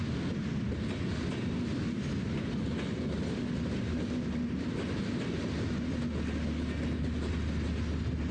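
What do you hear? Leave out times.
Bangladesh Railway intercity passenger coaches rolling past close by, their wheels clattering rhythmically over the rail joints over a steady rumble.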